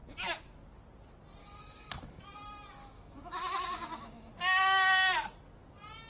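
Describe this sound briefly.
Goats bleating over and over.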